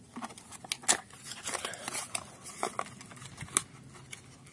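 Small cardboard box being opened by hand: its flaps scraping, bending and folding back in a run of crisp clicks and rustles, the sharpest about a second in and near four seconds.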